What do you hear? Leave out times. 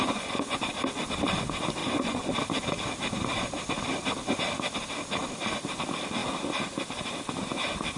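Footsteps on grass as someone walks.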